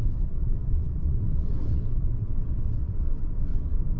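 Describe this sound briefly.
Suzuki Ertiga driving steadily along a road, its engine and tyre noise heard as a low, even rumble inside the cabin, with an occasional faint click.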